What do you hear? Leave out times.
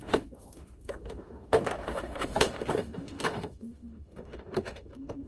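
Cardboard doll box with a clear plastic window being handled and turned over.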